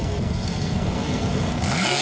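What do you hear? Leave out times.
Injected Fiat altered drag car's engine: a loud, rough rumble at the starting line.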